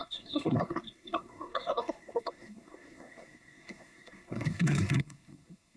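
Bantam chickens clucking softly while pecking at black soldier fly larvae, a noise their keeper takes for extreme happiness. The clucks are scattered through the first couple of seconds, with a short louder burst near the end.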